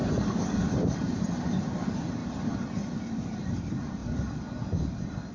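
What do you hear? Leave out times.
Freight train wagons rolling past on the track, their wheels clattering over the rail joints with a steady run of clicks.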